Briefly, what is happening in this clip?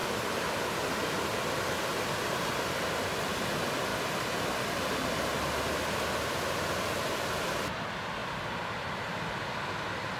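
Steady rush of water tumbling over a small waterfall into whitewater.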